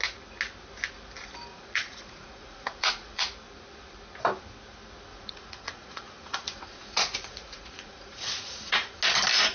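Spoon scraping and tapping against a small plastic tub as a chopped topping is spooned onto a bowl of food: scattered sharp clicks and taps, with a louder run of clatters near the end.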